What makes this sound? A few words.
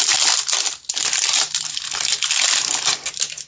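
card pack wrapper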